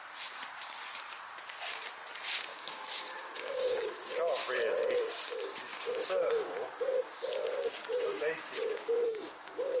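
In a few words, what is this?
pigeon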